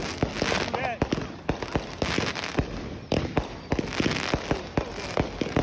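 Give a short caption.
Aerial fireworks bursting overhead in a rapid, continuous barrage.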